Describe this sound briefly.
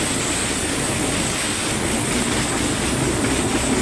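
Ashok Leyland 370 diesel engine, set up as a stationary engine, running steadily with an even beat.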